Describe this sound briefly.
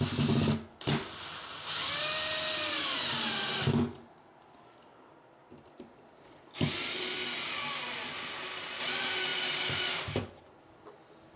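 Cordless screwdriver with a Phillips bit driving a GFCI receptacle's mounting screws into the electrical box, in several short runs with pauses between. Its motor whine speeds up and slows down within the runs.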